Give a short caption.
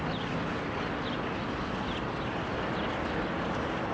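Many short, high bird chirps and calls from a flock, scattered throughout over a steady rumble of traffic.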